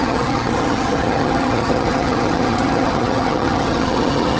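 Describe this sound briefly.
Fume extractor fan running with a steady hum.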